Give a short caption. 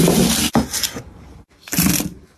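Short bursts of handling noise, with knocks and scrapes, separated by near silence.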